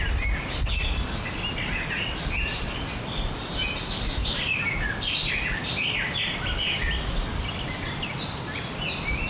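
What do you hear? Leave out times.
Several forest songbirds chirping and singing at once, a dense chorus of short, quick calls with no single bird standing out, over a low background rumble.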